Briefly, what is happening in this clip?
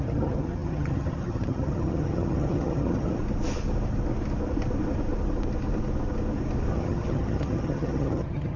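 Diesel engine of a Mack Granite snowplow truck droning steadily under load, heard from inside the cab, along with the noise of the plow pushing snow.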